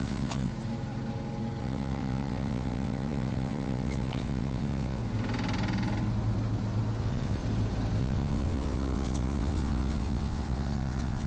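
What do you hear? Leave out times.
Engine of a CAT GP35NM 3.5-tonne LPG forklift idling steadily.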